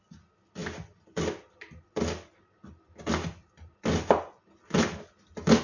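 Kitchen knife chopping an onion on a cutting board, about seven chops in a steady rhythm.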